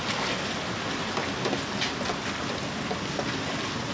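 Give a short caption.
Banana fritters deep-frying in a large stainless-steel fryer: a steady sizzle of bubbling oil, with scattered sharp clicks as a wire strainer is worked through the oil.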